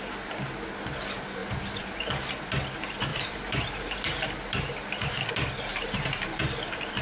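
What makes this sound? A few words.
knife sharpener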